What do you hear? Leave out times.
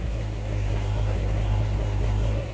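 JCB backhoe loader's diesel engine running steadily.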